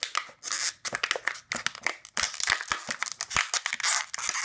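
Scissors cutting through the neck of a crumpled plastic water bottle, the thin plastic crackling and snapping in quick irregular clicks.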